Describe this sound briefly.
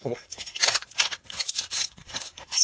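Irregular metallic clicking and clinking of a hand wrench working the engine-mount bolts on a minibike's steel frame.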